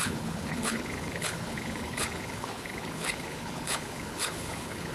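Fine file drawn lightly across a tiny soft cast-metal N scale signal head, about seven short rasping strokes at an unhurried pace, stopping near the end.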